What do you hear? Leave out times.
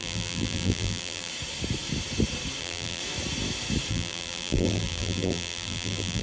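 Steady hiss with irregular soft low thumps and rustles.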